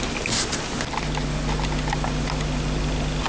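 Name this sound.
tool parts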